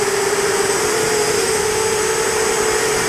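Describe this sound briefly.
FPV quadcopter's brushless motors and propellers whining steadily in flight, heard from the onboard camera, the pitch wavering a little up and down with the throttle.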